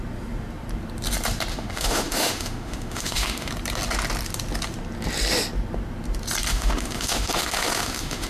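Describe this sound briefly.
Foil wrappers of Topps Chrome baseball card packs crinkling and being torn open by hand, in irregular bursts, with stiff cards being handled.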